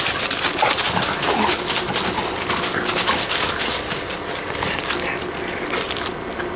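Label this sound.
footsteps in leaves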